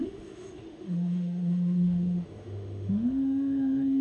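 A woman humming a slow tune in long held notes. The pitch slides up into a higher held note about three seconds in.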